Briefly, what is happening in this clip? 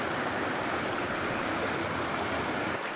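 Floodwater flowing.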